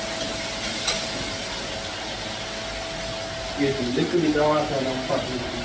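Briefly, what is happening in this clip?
Cooking on a gas stove: a steady hiss with scattered light clinks of a utensil against a pot, over a steady faint tone.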